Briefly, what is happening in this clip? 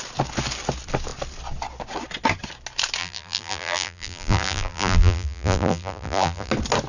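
Cardboard trading-card hobby boxes being torn open and wrapped card packs pulled out and handled: a steady run of tearing, crinkling and rustling with sharp clicks. There are three dull thumps as boxes are set down.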